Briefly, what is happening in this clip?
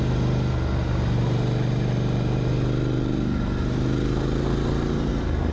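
Triumph Scrambler 1200XE's parallel-twin engine under way, heard from on board the motorcycle. Its pitch falls and rises several times as the throttle is rolled off and opened again, over a steady rush of wind and road noise.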